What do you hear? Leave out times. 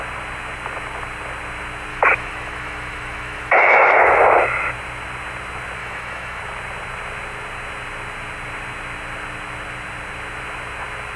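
Apollo lunar surface radio loop: a steady hiss and hum with short bursts of radio noise and runs of quick clicks. The sound is cut off in the highs like a voice channel.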